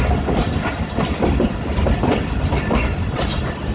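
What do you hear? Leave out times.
Awam Express passenger train running on the rails, heard from on board at an open door.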